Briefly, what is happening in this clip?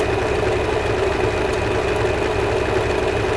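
Usha Janome Fashion Maker computerized sewing machine stitching a decorative embroidery pattern.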